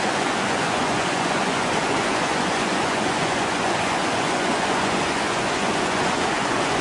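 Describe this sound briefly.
Mountain river rushing over rapids: a loud, steady rush of water that does not let up.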